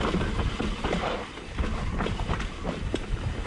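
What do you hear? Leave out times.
Mountain bike riding fast down a rocky dirt trail: tyres rumbling over dirt and stones while the bike's chain and parts rattle and clatter, with a couple of brief brake squeals.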